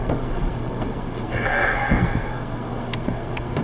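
Handling noises as a rubber roof flange and a caulking gun are picked up and moved: a few light clicks and soft knocks, with a short rustling hiss about one and a half seconds in. A steady low hum sits underneath.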